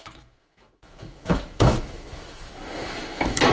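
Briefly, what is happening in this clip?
Makita cordless drill boring through an aluminium plate.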